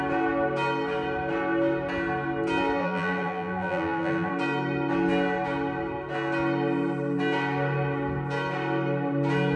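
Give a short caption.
Three swinging church bells cast by Otto in 1964, tuned cis, fis and ais', ringing together in a steady peal. Their strokes follow each other in an even, overlapping stream, each ringing on into the next over a sustained hum.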